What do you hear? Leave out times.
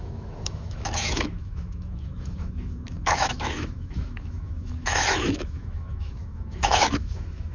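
Bagged comic books being flipped through one by one in a shop bin.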